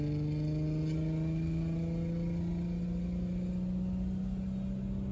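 1989 Ford Thunderbird Super Coupe's supercharged 3.8-litre V6 pulling hard under boost, its note rising steadily in pitch as the revs climb, heard from inside the cabin.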